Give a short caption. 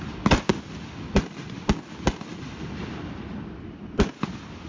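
Aerial fireworks going off overhead: a long run of sharp bangs and pops.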